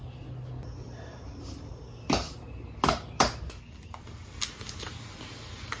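A few short, sharp clicks and knocks from hands handling a plastic-wrapped brake part, over a steady low hum.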